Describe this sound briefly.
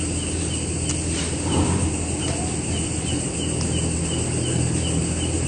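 Night insects chirping in a steady, evenly pulsing high trill, over a constant low hum.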